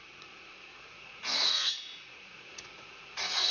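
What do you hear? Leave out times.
A bench circular saw, its blade mounted straight on the motor shaft, runs steadily.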